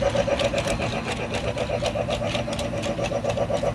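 Lionel Polar Express toy train running around its track, a steady mechanical chugging that pulses about six or seven times a second, with light clicks over it.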